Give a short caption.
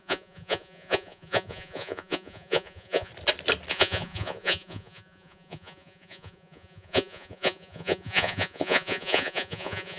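Hands pressing and kneading butter slime covered with gold foil: a dense, uneven run of small sharp crackles and pops.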